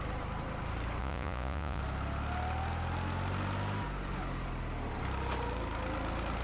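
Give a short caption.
Valmet 65 tractor's diesel engine running on the road under way.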